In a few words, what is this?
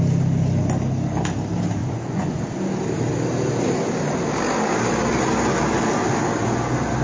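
vehicle horn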